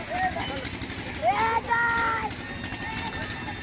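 Young people's voices calling out over steady background noise, with one long, loud held shout about one and a half seconds in.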